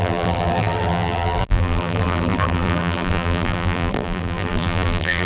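Road traffic: a vehicle engine runs with a steady low hum that breaks off abruptly about one and a half seconds in. Even street noise follows, with one sharp click past the middle.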